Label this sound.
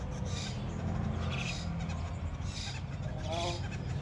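bird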